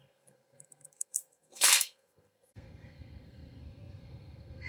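Small metal clicks and one sharp snap as a pin is pressed into a gold-tone watch bracelet link with tweezers. After about three seconds a steady low outdoor rumble sets in, with a short high chirp near the end.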